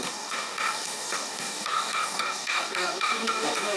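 A long knife chopping steadily on a thick round wooden chopping block, mincing raw goat meat, at about four even chops a second.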